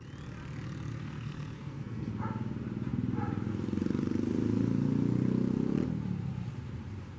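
A motor vehicle passing along a street: its engine grows louder for several seconds, peaks a little past the middle, then fades.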